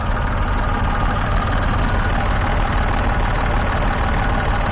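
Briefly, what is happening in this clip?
A 1974 Massey Ferguson 148's 2.5-litre three-cylinder diesel engine idling steadily, heard up close.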